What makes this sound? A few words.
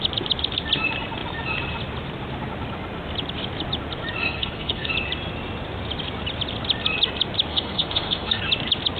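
duckling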